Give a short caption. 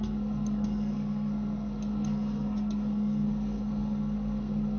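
Scattered clicks of a computer keyboard and mouse over a steady low electrical hum.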